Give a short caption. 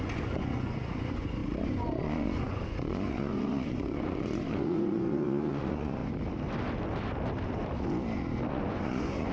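Dirt bike engine under way, revving up and easing off over and over as the rider accelerates and backs off along the track.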